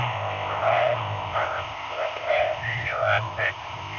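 Speech: a voice coming through a small speaker, thin and narrow like a phone call, over a steady low hum.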